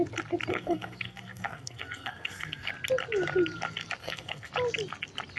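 A puppy lapping milk from a shallow plastic lid: a quick run of wet tongue clicks, several a second, with short squeaky noises from the puppy in between.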